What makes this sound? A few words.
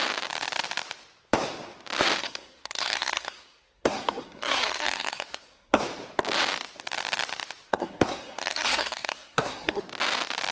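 fireworks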